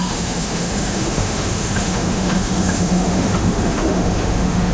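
A Darjeeling Himalayan Railway steam locomotive hissing steam steadily, with a low hum underneath and a few faint ticks.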